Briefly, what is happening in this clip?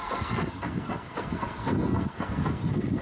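Steam-hauled passenger train passing.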